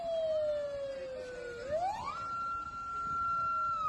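Police escort vehicle's siren wailing over passing traffic. The tone falls slowly, sweeps up sharply about two seconds in, holds high for over a second, then begins to fall again near the end.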